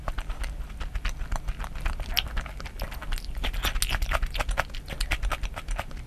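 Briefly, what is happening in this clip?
A person chewing and biting food close to the microphone: a steady run of small, irregular wet clicks and crunches, over a low steady hum.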